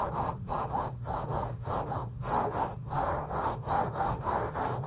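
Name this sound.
paintbrush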